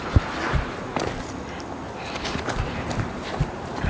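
Footsteps of a person in sneakers running and striding on a concrete sidewalk: a handful of dull, irregularly spaced thuds.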